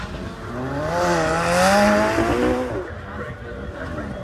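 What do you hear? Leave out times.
Sports car engines revving hard and accelerating away from a start line, one car after another.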